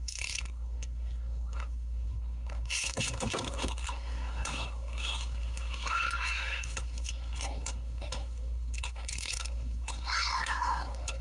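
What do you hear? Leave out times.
Beyblade spinning tops launched into a plastic stadium.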